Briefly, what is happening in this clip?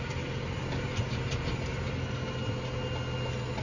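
Tractor engine running under load, heard from inside the cab as it pulls a lowered seed drill.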